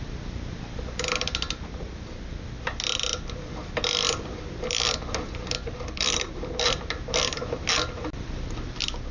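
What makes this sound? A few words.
ratchet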